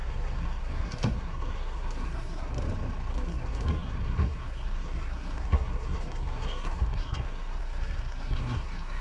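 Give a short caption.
Off-road jeep's engine running under load as it crawls over a rough, rocky track, a steady low rumble with a faint high whine beneath it and occasional knocks and rattles from the body.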